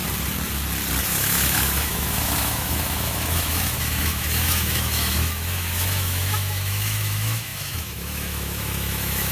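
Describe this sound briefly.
A motorcycle engine running on a rough dirt road, with heavy wind rumble on the phone's microphone. The low rumble weakens and comes back a few times.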